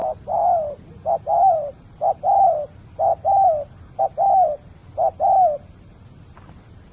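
Spotted dove cooing: a short note followed by a longer, falling coo, repeated six times at about one pair a second.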